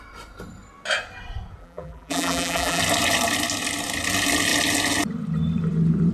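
Kitchen tap running a stream of water onto cut bottle gourd pieces in a steel pot in a steel sink. The water starts about two seconds in and cuts off suddenly about three seconds later, followed by a steady low hum.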